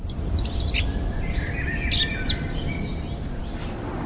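Birds chirping and singing, a quick run of falling chirps in the first second and then several held and sliding whistled notes, over a steady low rumble.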